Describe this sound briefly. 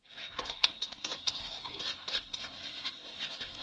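Chopped onions sizzling and crackling in hot oil in a metal karahi as they fry to light brown.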